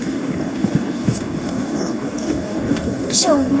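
Summer toboggan sled being hauled uphill by its tow lift along the steel track trough: a steady rumbling rattle of the wheels running in the metal channel, with a few sharp clicks.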